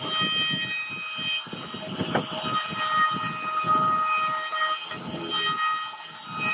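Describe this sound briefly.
CNC router spindle running at speed, a steady whine with several overtones, while the carving bit cuts into a wooden panel; the rougher cutting noise rises and falls as the bit moves, with a few sharp clicks.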